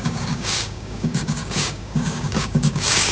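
Pencil writing on a paper worksheet: a run of faint, short scratching strokes.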